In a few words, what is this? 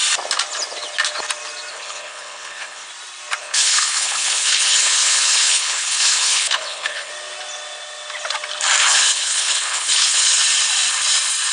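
table saw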